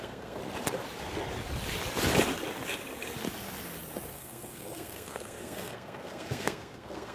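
Wind and sea ambience, with a few light clicks and a brief rush of noise about two seconds in.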